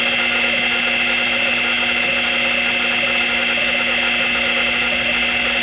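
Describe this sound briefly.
Seagate ST-212 MFM hard drive running with its lid off: the platter spins with a steady hum and whine while the stepper-driven head arm seeks back and forth continuously. The drive is damaged and can no longer store data, but it still seeks.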